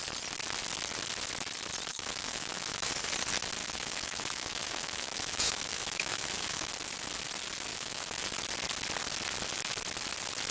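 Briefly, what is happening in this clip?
Steady static-like hiss, strongest in the high end, broken by a few brief crackles.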